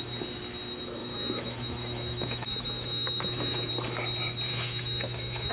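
An alarm sounding one steady, unbroken high-pitched tone over a low hum, with scattered footsteps and small knocks.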